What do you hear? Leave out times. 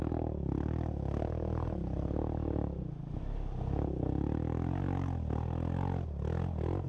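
ATV engine running and revving as the four-wheeler pushes through shallow marsh water. The engine pitch rises and falls several times with the throttle.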